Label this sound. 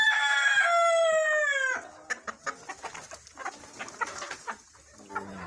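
chicken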